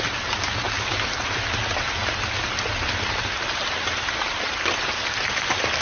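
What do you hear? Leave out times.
Forest rain falling steadily: an even hiss of rain with scattered sharper drops.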